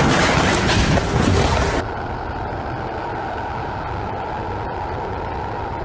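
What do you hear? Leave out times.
Landslide on a mountainside: rock and earth crashing down in a loud, continuous rumble.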